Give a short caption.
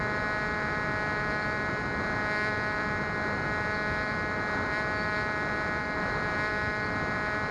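Bixler model plane's electric pusher motor and propeller heard from the onboard camera: a steady buzzing whine that holds one pitch throughout.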